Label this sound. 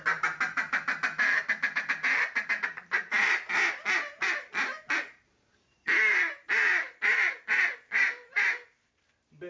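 game call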